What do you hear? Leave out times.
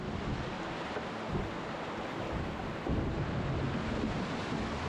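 Whitewater of a river rapid rushing and splashing around a kayak as it runs down the rapid: a loud, steady rush, with a few short low thumps.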